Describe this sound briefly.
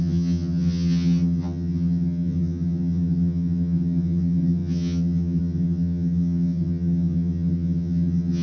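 Steady low hum throughout, with about seven short scratching strokes of a pencil drawing lines along a ruler on paper.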